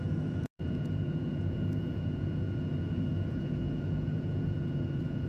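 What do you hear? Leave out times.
Jet airliner's turbofan engines and cabin noise heard from a seat over the wing during taxi: a steady rumble with a low hum and faint high whining tones.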